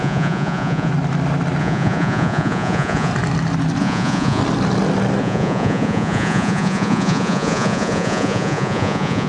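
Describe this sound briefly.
Vintage race car engines, a C3 Corvette V8 among them, running past at a steady, moderate pace under a caution period.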